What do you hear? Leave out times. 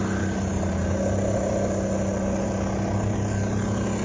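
An engine idling steadily with a constant low hum.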